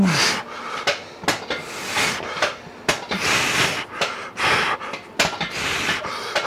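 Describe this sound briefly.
A person breathing hard in heavy, rushing breaths.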